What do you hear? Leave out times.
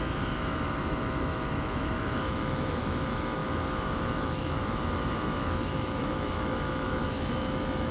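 Andis 2-speed electric dog grooming clipper running steadily with a constant hum, its blade shearing curly poodle fur on the leg.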